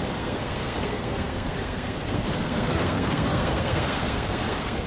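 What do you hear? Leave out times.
Ocean surf.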